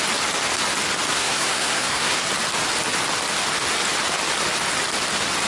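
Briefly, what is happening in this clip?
Steady rain falling: an even hiss with scattered small drop ticks throughout.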